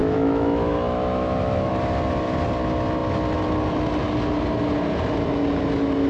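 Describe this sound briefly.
Yamaha MT-10's crossplane inline-four engine running at speed, its pitch falling as the throttle is rolled off and rising again when it is opened, several times over.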